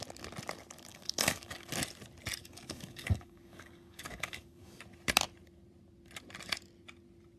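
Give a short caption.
Thin plastic packaging bag crinkling and tearing as it is pulled off a toy train engine by hand.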